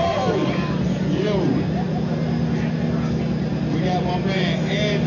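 Ford Mustang engine idling steadily, with a crowd's voices over it.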